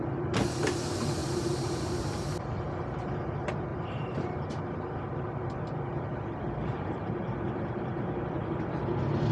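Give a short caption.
Semi truck's diesel engine idling, heard inside the cab.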